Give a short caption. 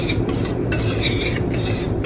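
Wire whisk stirring dry flour mixture in a large ceramic bowl: rhythmic scratchy strokes of the wires through the flour and against the bowl, over a low steady hum.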